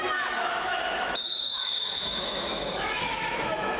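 A referee's whistle blown in one long, steady high blast of about a second and a half, starting about a third of the way in, over a background of crowd chatter.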